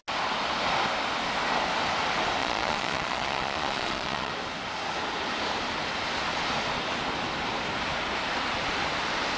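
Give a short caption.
Boeing 737 jet engines at take-off thrust, heard from a distance as a steady rushing roar.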